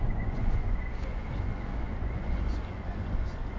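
Road and engine noise inside a moving car's cabin: a steady low rumble with an even hiss over it.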